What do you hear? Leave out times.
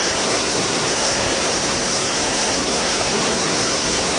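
A continuous barrage of hand-lit firecrackers going off so densely that the bangs merge into one steady, unbroken crackling noise.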